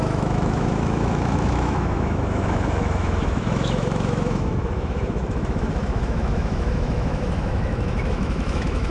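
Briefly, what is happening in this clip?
Go-kart engine running hard, heard from on board the kart. Its pitch rises and falls in repeated sweeps as the kart accelerates out of corners and slows into them.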